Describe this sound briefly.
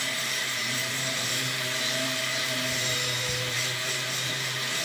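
Angle grinder running continuously with an abrasive head against steel, scouring rust off the metal. The scraping stays loud and steady throughout, over a faint motor whine.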